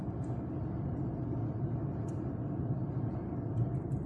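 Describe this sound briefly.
Steady low engine and road rumble heard inside a moving car's cabin, with scattered light clicks and rattles.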